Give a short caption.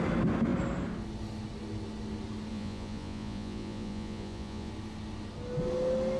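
Electric trams running: first a low-floor Pesa Swing tram passing, with rumbling wheel and motor noise.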